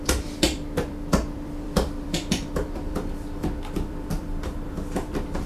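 Irregular clicks and taps of small objects being handled on a kitchen countertop, a few a second, over a steady low hum.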